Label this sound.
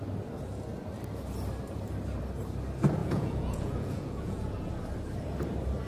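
spoon and cup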